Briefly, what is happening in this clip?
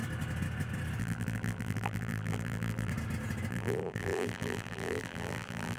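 A 1994 Polaris Indy XLT 600 snowmobile's three-cylinder two-stroke engine runs at a fast idle.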